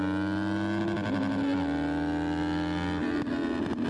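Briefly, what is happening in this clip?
Tuned Kawasaki Ninja ZX-4RR's small inline-four engine under way, pitch climbing in long rising sweeps as it revs out and dropping back again and again as it shifts and rolls off the throttle. The engine note stays loud throughout.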